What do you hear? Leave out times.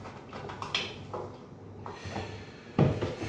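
Short knocks of things being set down and handled on a kitchen countertop: a juice carton and a plastic blender cup.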